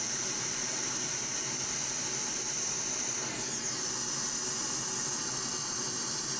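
Hot air rework station blowing a steady hiss while a chip is lifted off a logic board; the highest part of the hiss shifts about three and a half seconds in.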